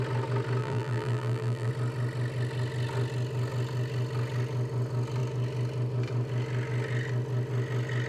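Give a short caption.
Hegner Multicut 2S scroll saw running, its blade reciprocating in a fast, even rhythm as it cuts letters out of a wooden board.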